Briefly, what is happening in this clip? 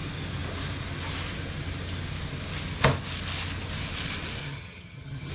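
Steady low machinery hum, like an idling boat engine or generator at the dock.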